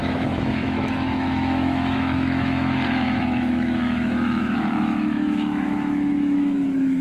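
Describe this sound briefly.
Powerboat's built 496 cubic inch big-block Chevy V8 running hard at speed as the boat pulls away across the water. A steady engine note that grows duller as it moves off.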